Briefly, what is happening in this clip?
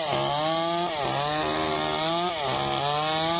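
Stihl MS 381 two-stroke chainsaw running at full throttle, ripping lengthwise along the grain of a mahogany log.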